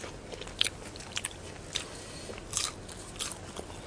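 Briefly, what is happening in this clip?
Close-miked chewing of crunchy snack crackers and biscuits: a string of irregular sharp crunches and crackles over steady mouth sounds.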